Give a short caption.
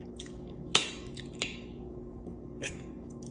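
Close-up eating sounds: chewing and lip smacks, with sharp cracks and snaps of crab-leg shells being broken open by hand at irregular moments.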